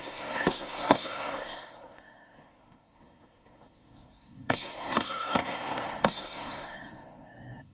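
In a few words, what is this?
steel target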